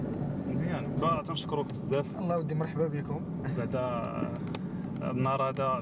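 Men talking inside a moving BMW 318d (F30) saloon, over the steady engine and road noise of the cabin.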